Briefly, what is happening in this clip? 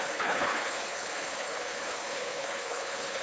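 A steady machine hiss with a faint hum.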